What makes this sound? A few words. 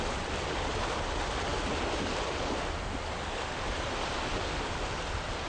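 wind and waves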